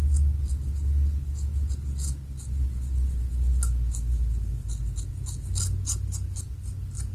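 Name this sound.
comb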